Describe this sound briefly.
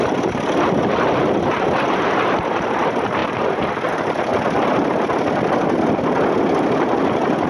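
Cummins C6TA inline-six turbo diesel in a 1995 Kenworth truck idling. It is loud and dense up close at the engine.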